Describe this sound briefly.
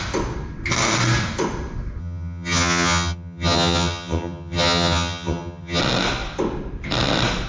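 MIG welder laying a row of short stitch welds.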